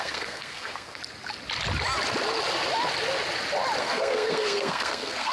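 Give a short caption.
Small sea waves washing steadily over the shallows, with the splashing of a toddler's bare feet wading through ankle-deep water.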